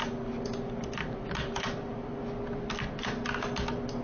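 Irregular clicking of a computer keyboard and mouse, a dozen or so separate clicks with a cluster about three seconds in, over a faint steady hum.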